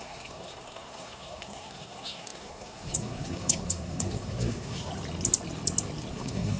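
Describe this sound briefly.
Small solar fountain trickling and splashing as a thin stream falls onto a birdbath.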